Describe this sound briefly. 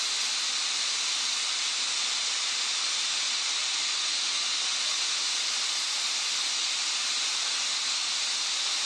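Steady hiss of steam from a standing NRZ 16A Garratt steam locomotive.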